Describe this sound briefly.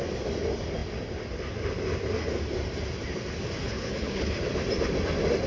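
Freight cars of a long train rolling steadily past at close range: the continuous rumble of steel wheels on the rails.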